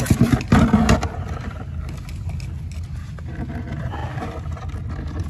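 Long metal tongs knocking and scraping against rock in a tide pool, several sharp clacks in the first second or so, then only a low, steady background rumble.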